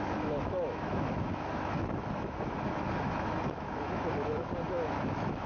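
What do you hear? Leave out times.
Motorcycle riding at road speed: constant wind rush on the microphone blended with engine and tyre noise, steady and loud throughout.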